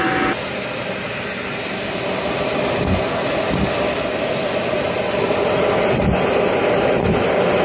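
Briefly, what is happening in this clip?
Dyson vacuum cleaner running steadily as its bare wand sucks up lint, hair and small beads from carpet.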